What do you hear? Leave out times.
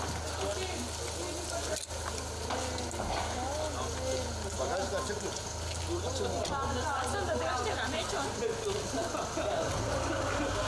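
People's voices talking, over a steady low hum, with a few sharp clicks.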